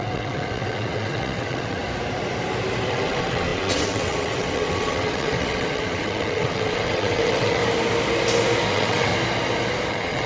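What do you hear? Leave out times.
JR West 285 series "Sunrise Express" sleeper electric train running through a station without stopping: a steady rumble of wheels on rail.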